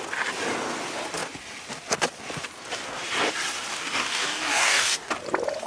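African elephant calves moving and playing against each other: rustling and scuffing with a few knocks, and a short, loud rushing hiss about four and a half seconds in.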